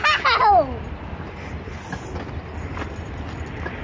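A short burst of laughter in the first second, ending in a falling glide, then only a low, steady background noise.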